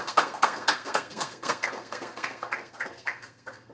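A small audience clapping: dense hand claps that thin out and stop near the end.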